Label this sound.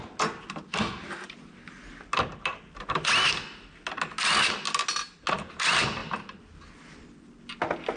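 cordless driver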